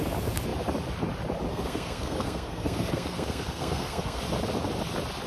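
Wind buffeting the microphone and water rushing past the hull of a small motorboat under way, over a low steady drone from its engine.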